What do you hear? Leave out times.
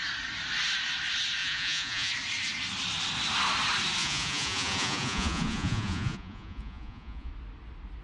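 Eurofighter Typhoon's twin EJ200 jet engines in afterburner, a loud crackling jet noise with the pitch sweeping up and down as the fighter turns overhead.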